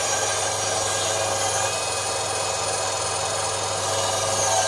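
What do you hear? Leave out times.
Power table saw ripping lengthwise through a half-round palm log as it is fed along the blade: a steady hiss of cutting over the even hum of the running saw.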